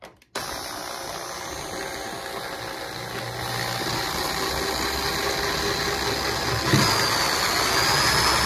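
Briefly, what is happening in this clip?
Corded electric drill running as its bit bores a hole through the hard plastic shell of a toy.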